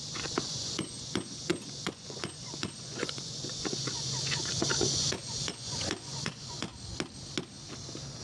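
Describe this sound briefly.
A metal digging tool striking and prying among stones in wet, gritty soil.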